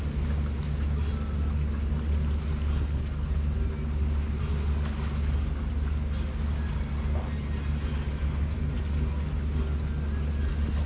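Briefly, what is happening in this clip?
Steady, low-pitched engine drone.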